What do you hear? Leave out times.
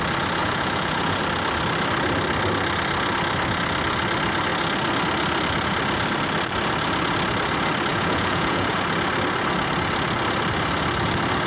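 Steady, loud engine and road noise of a vehicle driving along a paved road, heard from on board.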